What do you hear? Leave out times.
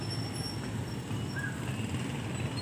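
Steady street traffic noise from passing engines, with a few brief high-pitched squeals over it.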